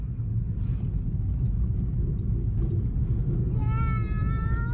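Steady low rumble of a car driving, heard from inside the cabin. About four seconds in, a high held tone with several overtones comes in over it.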